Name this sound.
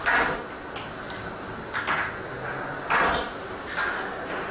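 billiard balls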